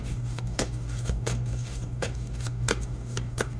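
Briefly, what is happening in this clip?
A deck of angel cards being shuffled by hand.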